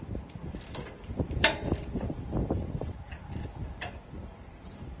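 Hand ratchet wrench clicking and metal clanking as bolts on a steel truck bumper mount are worked from underneath; one sharp clank about one and a half seconds in.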